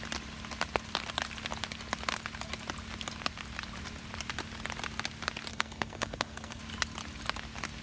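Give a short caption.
Rain pattering on a Kelty camping tarp, heard close from underneath.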